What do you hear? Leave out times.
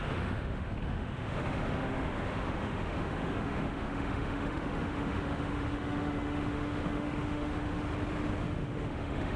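Honda CBR 650 F's inline-four engine accelerating through the gears.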